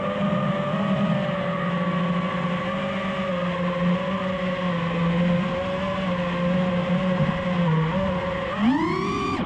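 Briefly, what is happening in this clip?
FPV freestyle quadcopter's electric motors and propellers whining at a steady pitch.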